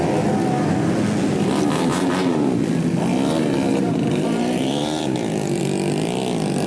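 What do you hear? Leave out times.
Small motocross bike engines revving hard and easing off as the riders race past. Their pitch rises and falls continually, and several engines overlap.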